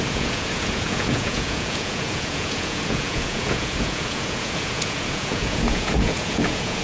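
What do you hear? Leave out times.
Steady rain falling, heard as an even hiss.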